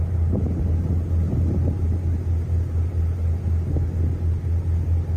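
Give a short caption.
Steady low drone of a ferry's engines running at cruising speed, heard on deck with the wake rushing behind.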